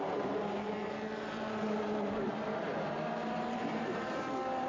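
Several Pro4 race trucks' engines running at racing speed, their pitches rising and falling and overlapping as the trucks accelerate and lift.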